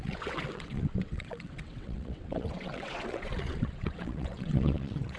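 Shallow seawater sloshing and splashing in uneven strokes, with wind buffeting the microphone.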